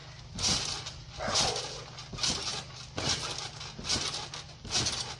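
Trampoline mat and springs thumping under a child's jumps, a regular bounce a little more than once a second.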